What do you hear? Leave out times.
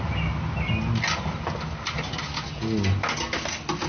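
Scattered clicks and light metal taps of hand tools and fittings as the rear brake line of a 1997 Ford Mustang is worked on from underneath, with a few faint bird chirps.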